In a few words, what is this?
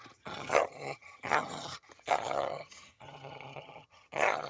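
dog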